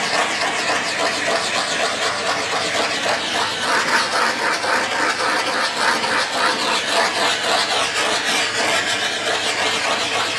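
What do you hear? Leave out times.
Small handheld torch flame hissing steadily, with a slight wavering, as it is passed over wet acrylic paint to pop air bubbles.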